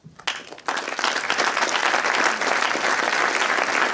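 An audience applauding: a few claps start about half a second in and quickly swell into steady, dense applause.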